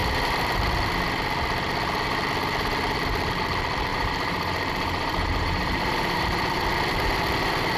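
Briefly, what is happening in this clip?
Simulated sound of a Detroit Diesel 3-71 two-stroke diesel idling, played by a Lego engine model.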